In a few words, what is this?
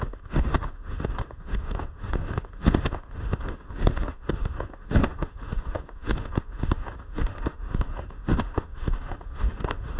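footsteps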